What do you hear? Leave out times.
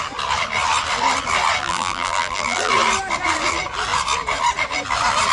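A flock of greater flamingos honking continuously, many goose-like calls overlapping in a dense chatter, the calling that goes with their group courtship display.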